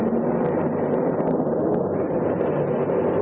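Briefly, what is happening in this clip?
Diesel engine of a 1988 MAN SL 202 city bus with a ZF manual gearbox, running steadily under way.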